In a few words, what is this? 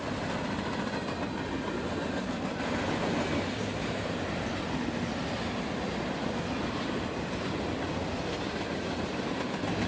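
freight train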